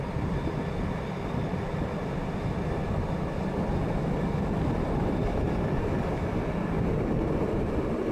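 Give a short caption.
Passenger train pulling out and gathering speed, heard from an open carriage window: running noise and wheels on the rails, growing steadily louder as it speeds up.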